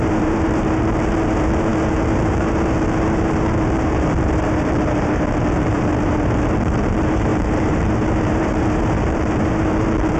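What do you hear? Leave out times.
Snowmobile engine running at a steady cruising speed, loud and even, its pitch drifting only slightly up and down, over a constant rushing hiss.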